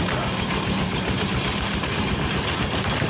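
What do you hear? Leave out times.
Single-cylinder diesel engine of a two-wheel walking tractor running steadily while pulling a loaded trailer over a rough dirt track, with a few sharp knocks and rattles from the trailer.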